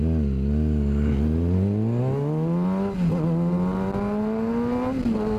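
The inline-four engine of a 2013 Kawasaki ZX-6R 636, fitted with a full M4 exhaust, accelerating hard through the gears. The engine note climbs, drops sharply at an upshift about three seconds in, then climbs again. It drops at a second shift and holds steady near the end.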